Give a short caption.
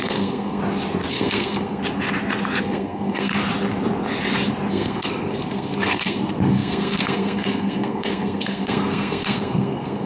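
Sheet of coloured paper being folded and creased by hand: scattered soft rustles and short crisp crackles as fingers press and slide along the folds, over a faint steady hum.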